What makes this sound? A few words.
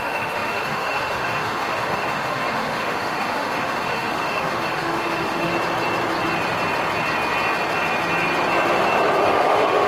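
light rail train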